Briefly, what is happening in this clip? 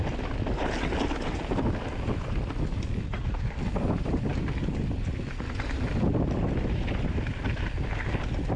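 Mountain bike running fast down rough dirt singletrack, its tyres rumbling and the bike rattling with many small knocks over the ground. Heavy wind buffets the microphone throughout.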